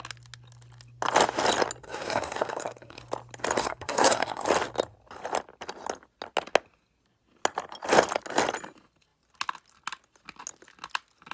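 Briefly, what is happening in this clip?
Soft slate pencils being bitten and chewed close to the microphone.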